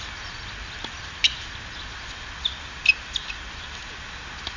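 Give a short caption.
Tennis ball struck by rackets in a doubles rally.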